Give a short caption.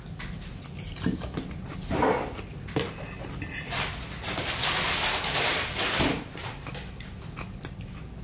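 Metal fork scraping and clinking against a plate while the food is eaten, heard as scattered separate clicks and scrapes with chewing between them.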